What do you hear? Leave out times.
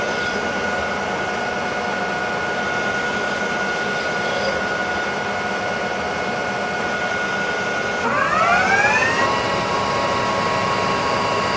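Metal lathe running, turning down the muzzle end of a rifle barrel, with a steady whine from the spindle drive.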